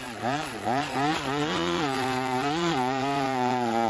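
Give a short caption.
Husqvarna 445 50.2cc two-stroke chainsaw running, blipped a few times on the throttle.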